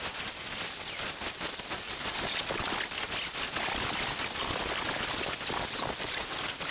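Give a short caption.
Angle grinder spinning against the wood of a staff, grinding and shaping it: a steady noise thick with fine crackling as chips fly off.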